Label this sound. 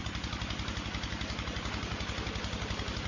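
toy water pump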